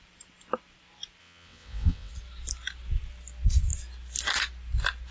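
Scattered light clicks, taps and handling knocks from a computer mouse being clicked and a water bottle being picked up, most of them from about one and a half seconds in.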